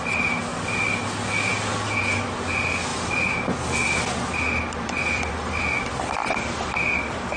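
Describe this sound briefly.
Handling noise from a handheld camera being moved about: rubbing, with scattered sharp clicks and knocks.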